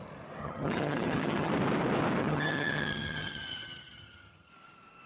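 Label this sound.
jet aircraft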